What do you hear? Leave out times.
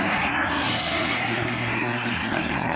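Several race car engines running laps around a short oval in practice: a continuous engine drone that swells and fades as cars pass, with their pitch sweeping up and down.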